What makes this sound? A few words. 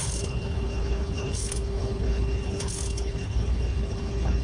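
ratchet wrench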